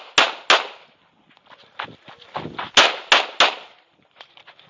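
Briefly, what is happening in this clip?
Tanfoglio Stock 2 Xtreme 9mm pistol, loaded with 115-grain Winchester factory ammunition, fired in two quick strings of three shots each.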